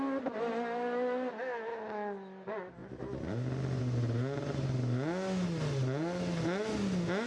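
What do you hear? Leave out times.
Rally cars, among them a Peugeot 207 S2000, a Renault Clio S1600 and a Ford Focus WRC, driven hard past the microphone one after another. Their engines rev high, the pitch climbing and dropping repeatedly through gear changes and lifts, and the sound breaks sharply where one car gives way to the next.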